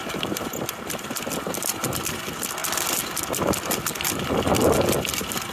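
Bicycle rolling along a gravel road: tyres crunching over loose stones, with many small irregular clicks and rattles from the bike.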